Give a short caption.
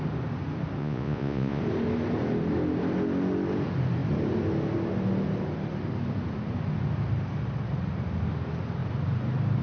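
Busy city street traffic: a steady rumble of car engines and tyres.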